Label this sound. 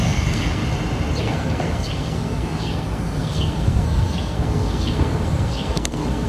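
bird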